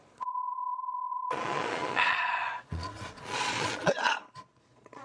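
A one-second 1 kHz censor bleep about half a second in, covering a word. It is followed by noisy handling sounds and a man's strained voice as he heaves a heavy plywood cabinet carcass off the workbench.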